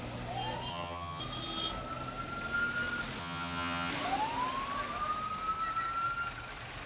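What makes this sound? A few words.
street traffic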